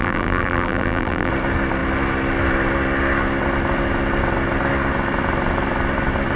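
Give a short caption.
Suzuki scooter's small engine running steadily while riding, mixed with wind and road noise.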